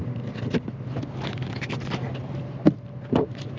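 An engine running steadily, with scattered clicks and knocks over it and two sharper knocks a little past halfway.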